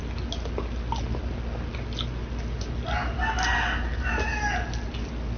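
A rooster crows once in the background about two and a half seconds in, a pitched call lasting about two seconds. Faint chewing and small mouth clicks of eating run underneath.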